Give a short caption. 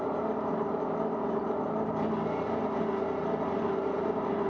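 A steady, unchanging drone with a strong held tone, level throughout with no breaks or strikes.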